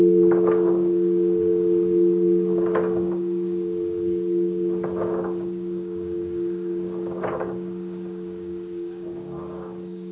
Rue de l'Abbé Fleury, Saint-Victor-de-Buthon, France - St-Victor de Buthon - Église St-Victor et St-Gilles
St-Victor de Buthon (Eure-et-Loir)
Église St-Victor et St-Gilles
volée cloche 1
Prise de son : JF CAVRO